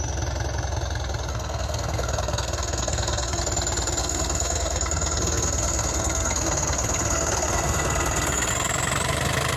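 English Electric Class 20 diesel locomotive hauling a train past, its deep engine drone with a thin high whistle on top, growing steadily louder as it approaches and loudest near the end.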